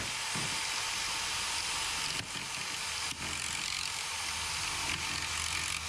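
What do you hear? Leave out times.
Corded reciprocating saw (Sawzall) running at full speed, cutting through the screws that fasten the fence boards to the post. It starts abruptly and runs steadily, with a couple of brief dips.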